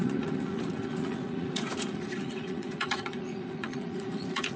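A few sharp clicks and knocks, the loudest a pair about two and a half seconds in and another near the end, over a steady low hum.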